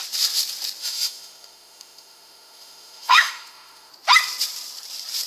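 Mountain feist squirrel dog giving two sharp barks about a second apart, head up at a tree: barking treed. Before the barks there is a second and a half of rustling in dry leaves.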